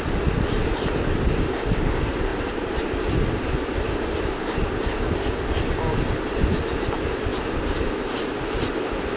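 Colored pencil scratching on paper in many short repeated strokes as a flower petal is outlined and shaded in.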